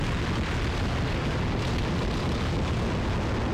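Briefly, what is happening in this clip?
Racing kart engines running at speed, loud and steady without letting up.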